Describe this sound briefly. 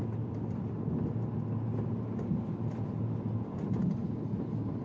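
Medium-size route bus driving, heard from inside the cabin: a steady low engine hum and road rumble.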